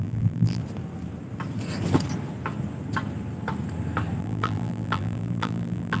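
Footsteps at a walking pace: light, regular clicks about two a second, faint against quiet outdoor background noise.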